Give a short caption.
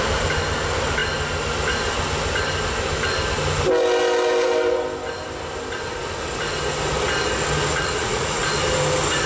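A work train's cars rolling away over the rails, the clatter fading.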